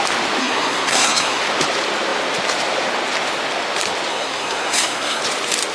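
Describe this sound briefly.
Footsteps crunching through dry leaf litter and twigs on a forest slope.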